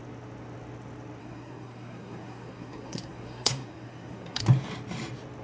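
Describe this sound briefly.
A steady low hum.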